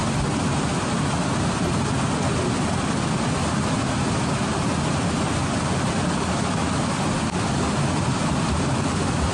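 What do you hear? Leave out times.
A mountain river rushing steadily, an even noise with no breaks.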